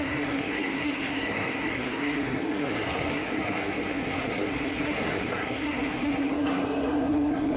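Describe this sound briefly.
Foam-cutting machine for slicing memory foam into thin sheets, running steadily: a constant motor hum with a rushing hiss over it.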